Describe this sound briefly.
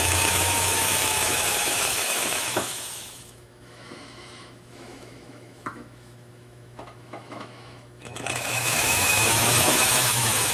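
Jeweler's rotary tool spinning a rubber Cradex abrasive wheel against a ring shank, smoothing the metal. It runs in four bursts, with its speed rising and falling within each run.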